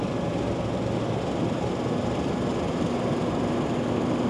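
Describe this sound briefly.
Fendt IDEAL 7 combine harvesting soybeans: a steady drone of engine and threshing machinery that grows gradually louder as it approaches.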